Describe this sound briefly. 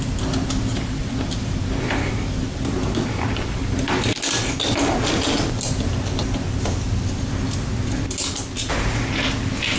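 Scattered small clicks and taps of 3D-printed plastic parts, screws and hex drivers being handled during hand assembly of an RC car chassis.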